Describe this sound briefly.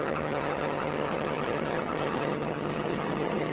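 Small vehicle engine running steadily while under way, with wind noise over the microphone in the open vehicle.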